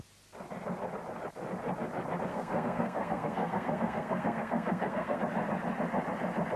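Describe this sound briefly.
Steam locomotive hauling a passenger train, its exhaust beating in a fast, even rhythm over a steady rumble.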